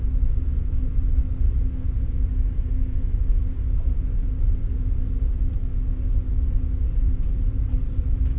Soundscapes > Other
250710 11h11 TLS Carcasonne
Subject : Traveling from TLS to Carcassonne. Didn't record the entire travel as I was interviewed mid way (why do people fraud? Why should people pay the train?) Date YMD : 2025 July 10. Location : In train Occitanie France. Soundman OKM 1 Weather : Processing : Trimmed in Audacity.